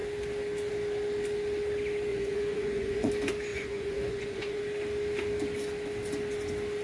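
A steady machine hum held at one unchanging mid pitch, with a few faint short chirps and clicks over it, the clearest about three seconds in.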